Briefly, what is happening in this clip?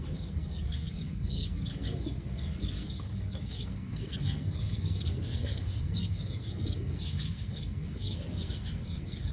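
Many small birds chirping, a dense, unbroken stream of short high calls, over a low steady rumble.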